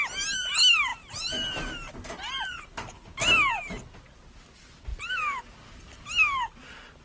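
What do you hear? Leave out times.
Young kittens crying.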